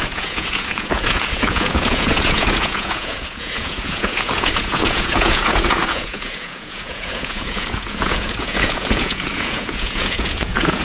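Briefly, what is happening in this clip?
Mountain bike ridden down a wet, muddy trail: tyres running through mud and over roots and the bike rattling over bumps, a continuous rush of noise broken by many sharp knocks, with wind rumbling on the microphone.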